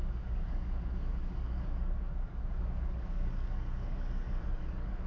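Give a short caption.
Isuzu NLR light truck's diesel engine and road noise heard inside the cab while driving, a steady low drone.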